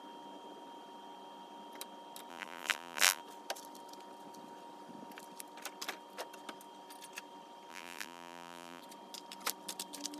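Scattered small metallic clicks and clinks as a scooter carburetor and a wire brush are handled and set down in a metal wire-mesh parts basket. The loudest clinks come about two and a half seconds in, and another run comes near the end; between them is near silence.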